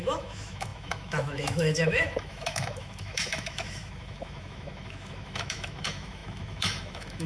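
Scattered plastic clicks and knocks from an electric sandwich maker as its lid is shut and its wind-up timer dial is handled to set a five-minute grill. The sharpest click comes near the end.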